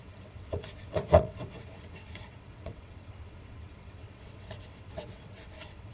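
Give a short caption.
Egg frying in a cast-iron skillet, a steady sizzle with sharp clicks and scrapes of a spatula against the pan.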